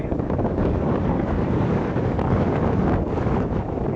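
Loud, steady wind buffeting the microphone, a dense low rumble with no let-up.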